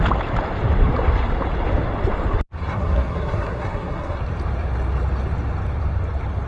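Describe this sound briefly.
Flowing stream water, a steady rushing noise.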